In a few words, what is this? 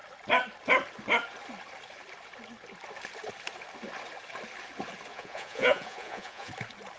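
stream water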